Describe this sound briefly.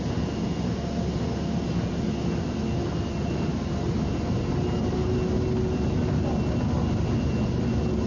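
Heidelberg Speedmaster SM 102 four-colour sheetfed offset press running.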